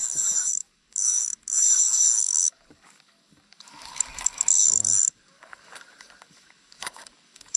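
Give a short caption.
Fishing reel drag buzzing in several short bursts as a hooked trout pulls line off the spool.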